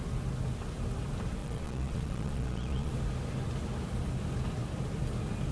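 Steady low hum of a car driving, heard from inside the cabin: engine and road noise.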